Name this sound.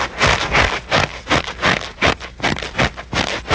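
footsteps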